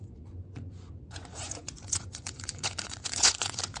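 A 2020 Topps Pro Debut trading-card pack wrapper being torn open and crinkled. A dense, crisp rustling starts about a second in and grows louder, after a few soft clicks.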